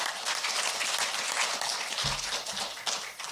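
Audience applauding, the clapping thinning out and fading toward the end, with a low thump a little past halfway.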